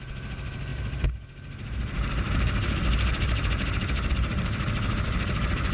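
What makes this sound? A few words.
helicopter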